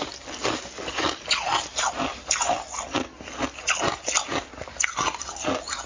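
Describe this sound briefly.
Soft, snow-like crushed ice crunching as it is bitten and chewed close to the microphone and scooped by hand from the mound: a dense, rapid run of crisp crunches.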